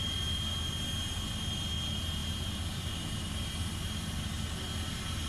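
Steam locomotive No. 89, a 2-6-0, standing at the water tower while its tender is filled: a steady low rumble with a thin, steady high whine over it.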